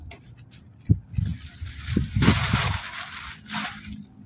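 Plastic bags crinkling and rustling as they are handled, with the loudest crinkle a little over two seconds in, and a few low knocks.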